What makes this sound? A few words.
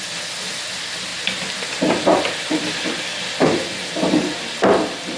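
stir-frying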